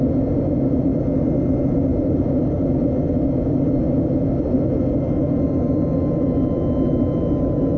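Steady low drone of aircraft engines in flight, even throughout with no change in pitch.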